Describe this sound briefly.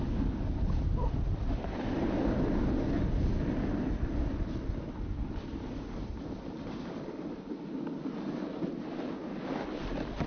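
Wind rushing over the microphone during a run down groomed snow.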